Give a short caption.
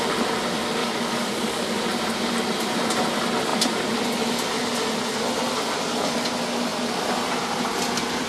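Electric olive deleafer (olive blower-cleaner) running: a steady hum from its fan and motor with a low steady tone. The olives and leaves fed into its chute by hand make a light rattle.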